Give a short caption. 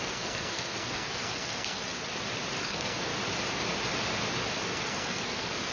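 Steady rain, with two brief sharp clicks.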